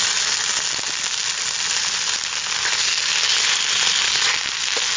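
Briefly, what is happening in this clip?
Thick slices of pork frying in hot oil in a steel pan on a canister gas stove.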